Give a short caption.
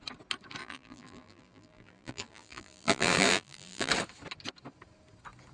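Steel hand tools and a gear puller clinking and clattering against a universal joint held in a bench vise.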